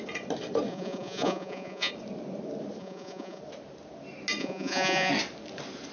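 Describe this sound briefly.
Metal clanks and knocks from a heavy cast-iron brake rotor and hub assembly being handled, turned over and set down on wooden blocks.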